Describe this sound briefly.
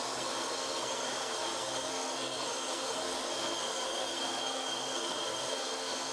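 CNC router's spindle motor running steadily at high speed with a fixed high-pitched whine as the bit cuts into a wooden block, over a continuous airy rushing noise.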